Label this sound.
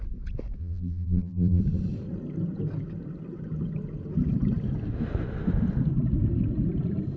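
scuba bubbles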